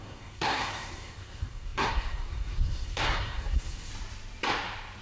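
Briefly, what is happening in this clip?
Tennis ball struck back and forth by racquets in a baseline rally.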